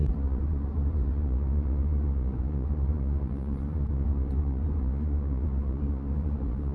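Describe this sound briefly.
Steady low rumble of a jet airliner's engines and rushing air, heard inside the passenger cabin in flight.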